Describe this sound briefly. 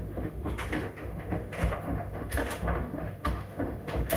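Front-loading washing machine in its wash phase, the drum turning wet laundry over a steady motor hum, with irregular swishes, sloshes and soft thumps as the load falls.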